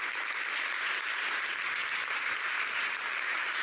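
A large audience applauding steadily, many hands clapping at once.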